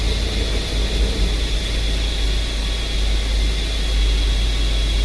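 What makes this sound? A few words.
car engine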